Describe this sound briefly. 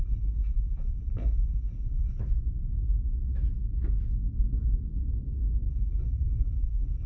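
Steady low rumble of wind buffeting the microphone, with scattered light taps and knocks from footsteps on rock and the camera being handled.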